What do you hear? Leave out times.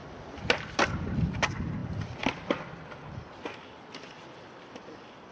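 Skateboard wheels rolling over stone paving, broken by many sharp pops and clacks as the board snaps off the tail and strikes a stone ledge block, over several tries.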